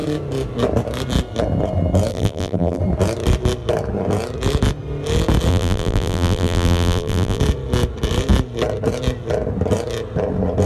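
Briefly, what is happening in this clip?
A car engine revved hard and repeatedly.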